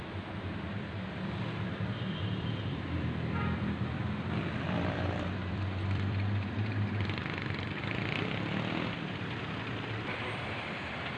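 Busy street traffic, with a vehicle engine running close by under steady road noise; the engine is loudest about six to seven seconds in.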